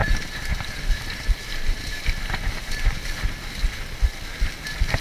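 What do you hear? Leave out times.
Mountain bike rolling along a dirt trail covered in dry leaves: a continuous crunch and rustle of tyres through the leaves, with frequent low bumps and a few sharp knocks or rattles from the bike over the rough ground.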